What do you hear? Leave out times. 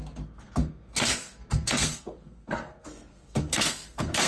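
Pneumatic nailer firing nails overhead into wooden ceiling boards: a dozen or so sharp shots at uneven intervals, some in quick pairs.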